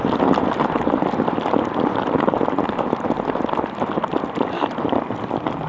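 Self-heating rice cake meal boiling inside its covered plastic container, a dense, fast bubbling crackle: the flameless heater pack has reacted with the added water. It eases a little near the end.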